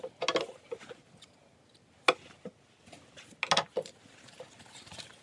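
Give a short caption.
Irregular clicks, taps and knocks of sewing tools, a metal seam gauge and scissors, being handled and set down on a wooden sewing-machine table.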